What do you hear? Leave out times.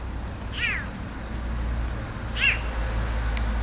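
Tiny kitten crying.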